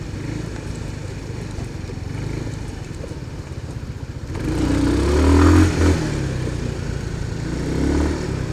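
Rusi Venus 125 scooter's single-cylinder engine running at low speed, then revving up as the scooter accelerates about four and a half seconds in. It eases off and picks up again briefly near the end.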